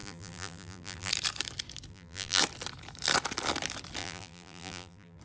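A trading card pack's wrapper being torn open and crinkled by hand, a run of crackling rustles from about a second in until about four and a half seconds in.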